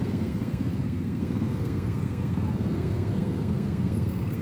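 Motorcycle and car engines running in slow, dense road traffic, making a steady low rumble.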